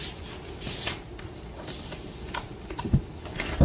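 Paper and cardboard rustling as a vinyl record's large printed insert is leafed through beside its gatefold sleeve, with a few light ticks and two soft low thumps near the end.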